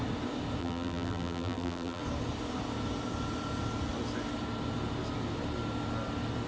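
Crane's diesel engine running steadily while it holds a suspended load, with a thin steady whine joining about two and a half seconds in.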